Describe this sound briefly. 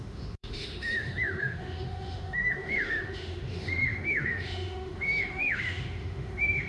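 Common hawk-cuckoo (brain-fever bird) calling: its repeated phrases come in runs, each phrase a little higher and louder than the last, with the third run quieter.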